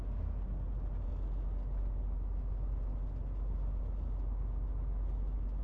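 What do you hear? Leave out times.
Steady low drone of a MAN TGX 18.470 truck under way, heard from inside the cab: the 12.4-litre straight-six diesel and road rumble.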